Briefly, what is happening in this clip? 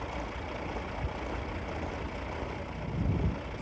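Steady vehicle running noise.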